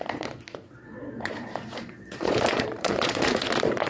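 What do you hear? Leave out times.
Plastic packets of basmati rice crinkling as hands squeeze and handle them: a near-continuous crackly rustling with a few brief pauses.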